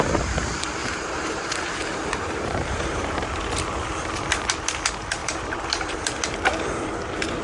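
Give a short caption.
Riding a bicycle along an asphalt trail: a steady rush of wind on the microphone with road rumble underneath.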